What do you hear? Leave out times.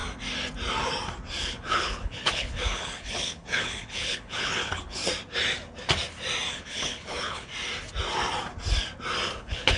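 A man breathing hard in quick, rhythmic gasps and pants, worn out from six minutes of nonstop burpees.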